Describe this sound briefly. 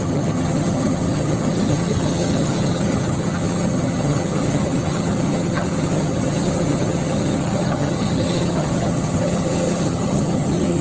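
Huina 1594 RC excavator's electric motors running with a steady mechanical hum, its pitch shifting slightly as the machine works.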